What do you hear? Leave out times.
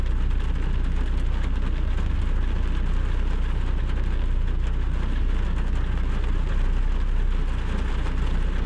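Heavy rain on a car's windscreen, heard from inside the car as a steady hiss, over the low, steady rumble of the car's engine running while the car stands still.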